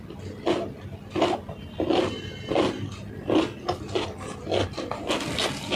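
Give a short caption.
Raw cucumber slices being bitten and chewed close to the microphone: a run of irregular, crisp crunches.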